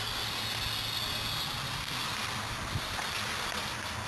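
Steady low hum under even outdoor background noise, with a few light clicks and knocks in the second half.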